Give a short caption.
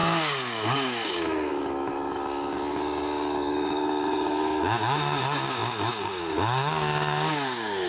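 Two-stroke petrol chainsaw revving up and falling back over and over as it cuts through the branches of a felled tree, with a couple of longer stretches of steadier, quieter running.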